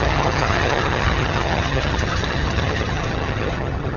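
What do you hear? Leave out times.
Steady rushing and splashing of river water over a low rumble.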